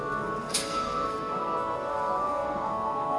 San Marco, Wenecja, Włochy - Soundcheck before the organ concert
Soundcheck before the organ concert.
OLYMPUS LS-100
Venezia, Italy, 11 December, 15:28